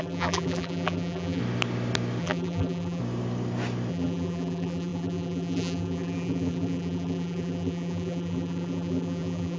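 Aquarium air pump running with a steady electric hum, with a few sharp clicks and knocks in the first couple of seconds and a brief hiss about six seconds in.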